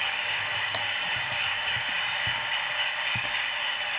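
Sound-fitted model Class 60 diesel locomotive playing its Howes DCC engine-idle sound through the model's small speaker: a steady hum, with a single click about a second in.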